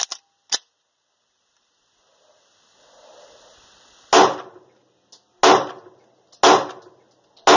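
A few light clicks of the pistol being handled, then five gunshots about a second apart from a compact .40-calibre semi-automatic pistol (Springfield Armory XD40), each with a short echoing tail, emptying the magazine.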